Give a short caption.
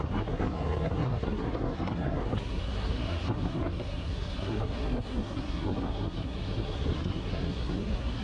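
Wind rushing over the microphone of a camera riding on a moving motorcycle, with road and engine noise underneath.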